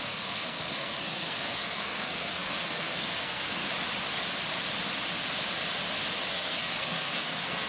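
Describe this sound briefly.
Mountain stream cascading over rocks in a small waterfall.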